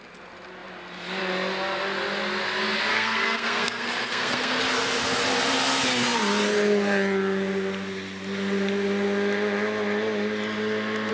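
Rally car approaching at speed and passing close by. Its engine note drops in pitch about six seconds in as it goes past, then carries on steady as it drives on along the stage.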